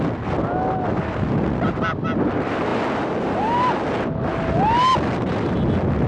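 Wind rushing over the microphone of a moving motorcycle, a steady roar. Over it come a few short high calls that rise and fall in pitch, the loudest about four and a half seconds in.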